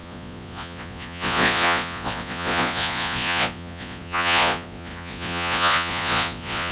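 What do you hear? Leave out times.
Small hand gouge carving into a plywood woodcut block: short, irregular scraping cuts through the wood.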